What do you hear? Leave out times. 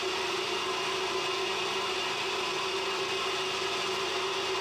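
A centrifugal gold concentrator running with a steady motor whir, while water and crushed-ore slurry pour through a chute onto its sieve.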